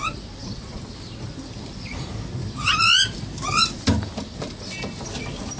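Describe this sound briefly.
Myna calling: a few short, faint calls.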